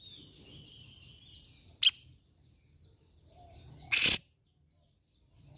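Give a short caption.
Cucak jenggot (grey-cheeked bulbul) calling in loud bursts of rapid chattering notes.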